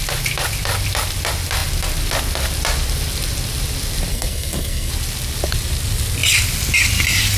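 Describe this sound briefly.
Chopped long beans, potatoes and dried anchovies sizzling in a large wok while a metal spatula stirs them.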